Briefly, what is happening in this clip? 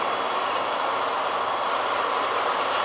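Steady, loud mechanical rushing drone from the berthing car ferry Akashia's engines and machinery, unbroken and even in pitch.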